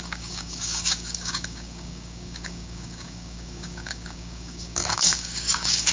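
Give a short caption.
Long-bladed scissors snipping through thick watercolor paper as the corners of small tags are trimmed.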